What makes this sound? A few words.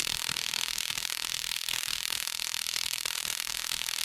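hiss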